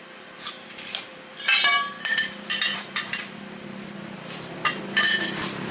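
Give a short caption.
Metal clinks and taps in short clusters of a few strokes each, each with a brief ring: hand tools on metal parts being worked or handled.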